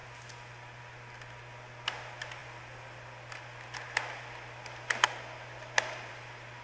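About half a dozen sharp, irregularly spaced clicks of a laptop being operated, heard through the pulpit microphone over a steady low electrical hum.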